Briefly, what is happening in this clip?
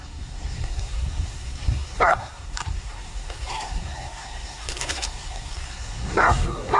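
A small terrier barking, about ten short sharp barks singly and in pairs.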